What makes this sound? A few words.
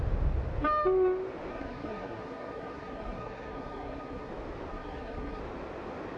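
train horn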